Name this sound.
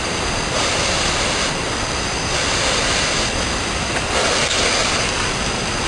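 blowing breath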